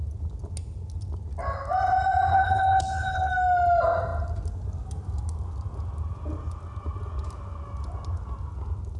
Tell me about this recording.
Recorded with a Sound Devices MixPre-3 & a pair of DPA 4060s